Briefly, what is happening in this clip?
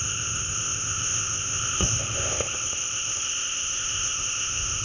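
A dense, steady chorus of calling insects that fills several pitch bands at once, with no breaks.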